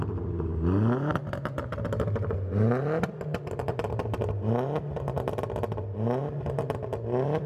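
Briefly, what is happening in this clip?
A turbocharged 2.0-litre Z20LET four-cylinder engine in a tuned Vauxhall Astra van starts up.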